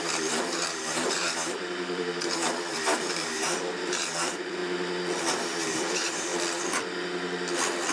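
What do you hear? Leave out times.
Electric coconut grater's motor running steadily while a half coconut is pressed against its spinning toothed head, grating the flesh in irregular scraping bursts.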